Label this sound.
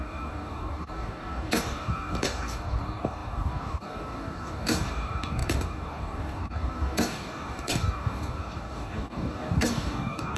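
bowling machine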